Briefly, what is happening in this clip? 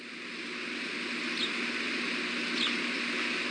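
Steady outdoor background noise with a low hum, with short high bird chirps scattered through it; the sound cuts out completely for a moment several times.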